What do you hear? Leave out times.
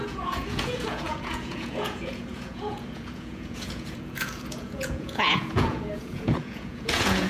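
Low, indistinct boys' voices with mouth and chewing noises as they eat fries.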